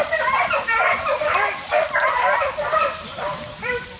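A pack of small male beagles baying together as they run a rabbit, many voices overlapping with no break, easing slightly near the end.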